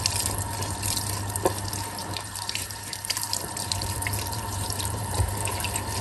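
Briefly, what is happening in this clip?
Water from a tap running into a ceramic sink and splashing as paint is rinsed off painting tools by hand, with many small drips and splashes.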